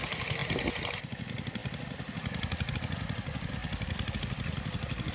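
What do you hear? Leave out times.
Small air-cooled engines of vintage two-wheel walking tractors running steadily under load while pulling ploughs through the soil.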